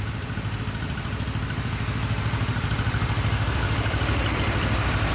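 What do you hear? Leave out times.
Vintage tractor engines running as a procession of old tractors drives past one after another.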